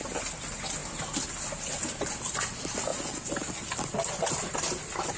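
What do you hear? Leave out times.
Sow and piglets moving about a wet concrete pen, with irregular short clicks and taps of trotters and snouts on the floor.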